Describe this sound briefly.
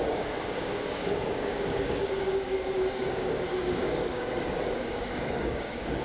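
Yokosuka Line E217 series electric train pulling into a station platform and braking. Its wheels rumble on the rails under a whine that slowly falls in pitch as it slows.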